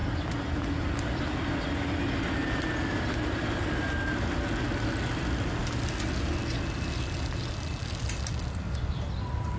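A steady low rumble of a motor vehicle and street traffic, with an engine hum over the first half. A few sharp taps or knocks come about five and a half to six and a half seconds in.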